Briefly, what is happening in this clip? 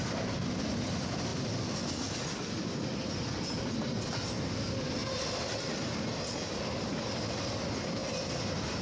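Norfolk Southern double-stack intermodal freight train rolling past close by: a loud, steady rumble and rattle of the container cars, with wheels clicking over the rail joints and a high wheel squeal.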